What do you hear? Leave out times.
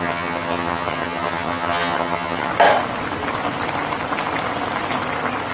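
Pork belly simmering in seasoned, sweetened water in a metal wok: a steady bubbling hiss.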